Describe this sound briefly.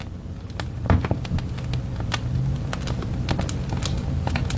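Apple Pencil's plastic tip tapping and scratching on the iPad's glass screen in irregular light clicks during drawing strokes, over a faint low room hum.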